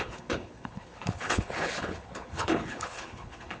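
Goats' hooves giving a few scattered knocks and taps on the body of a Willys CJ-2A Jeep as they shift about on it, with a soft rustle of mesquite leaves as a goat pulls at the branches.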